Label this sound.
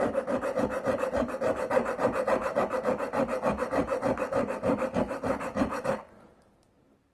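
metal file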